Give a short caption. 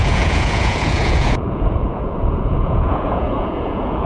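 Waves breaking and washing over jetty rocks, with wind buffeting the microphone.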